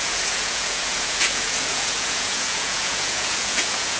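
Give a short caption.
A steady, even rushing hiss, with a few light knocks and clicks from wooden hive frames and the hive body being handled.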